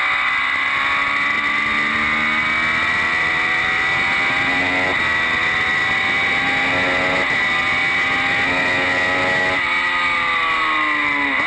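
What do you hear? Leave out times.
Triumph Daytona 675's three-cylinder engine at track speed, revs climbing and dropping again and again as it shifts through the gears and brakes for corners, over constant wind rush.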